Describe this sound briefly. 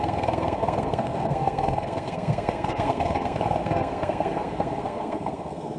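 Small engine of a go-kart or mini bike running close to the microphone, a fast, even chugging.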